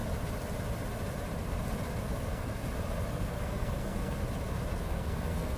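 Self-propelled combine harvester running steadily while cutting standing mustard: a continuous heavy engine drone with the machinery working, no change in pace.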